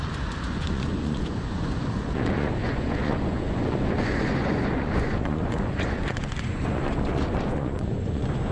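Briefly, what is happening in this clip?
Loud, steady wind rumble buffeting a camera microphone held out on a selfie stick while riding an electric unicycle at speed, with a few brief knocks.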